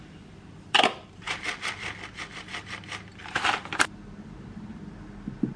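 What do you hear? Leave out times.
Metal spoon clinking on a ceramic bowl while Greek yogurt is spread and toppings are added.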